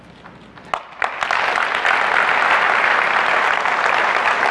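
Audience applauding: after a moment's hush, a single sharp clap about a second in, then many hands join and the applause holds steady.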